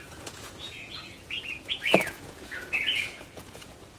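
Small songbirds giving short, scattered chirps, with a few sharp flutters or knocks, the loudest about two seconds in.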